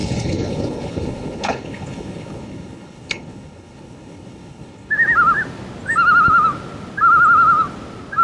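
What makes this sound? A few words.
loon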